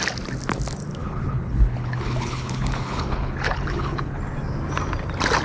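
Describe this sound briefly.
A hooked smallmouth bass splashing and thrashing at the water's surface as it is reeled in.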